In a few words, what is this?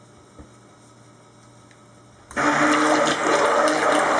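stick blender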